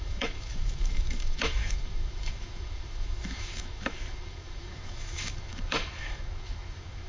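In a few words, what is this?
knife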